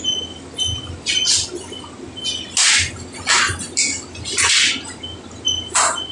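Chalk scraping across a blackboard along a ruler in about five short strokes, the loudest near three seconds in. Short high chirps repeat between the strokes.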